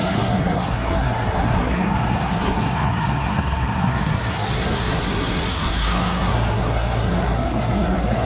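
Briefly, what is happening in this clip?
Go-kart running at speed, heard from the driver's seat: a steady rumble and tyre-on-floor noise with a motor whine that drops in pitch in the corners and climbs again on the straights. Brief high squeals come through in a few of the corners.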